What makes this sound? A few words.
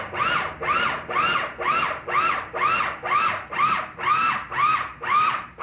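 food processor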